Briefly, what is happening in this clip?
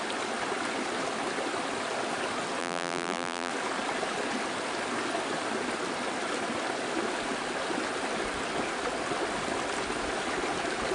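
Shallow mountain creek rippling and splashing over boulders in small rapids, a steady rushing and gurgling of water.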